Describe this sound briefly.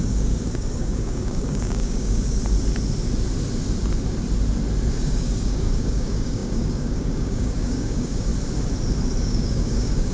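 Steady road and engine noise heard from inside a moving car, a constant low rumble with a high steady hiss above it.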